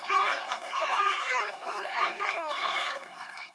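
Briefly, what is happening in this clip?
Spectators' voices shouting and calling out.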